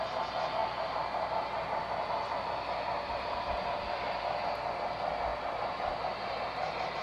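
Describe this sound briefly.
Sound decoder of an HO-scale Broadway Limited Texas & Pacific steam locomotive model playing a steady, rapid steam exhaust chuff through its small speaker.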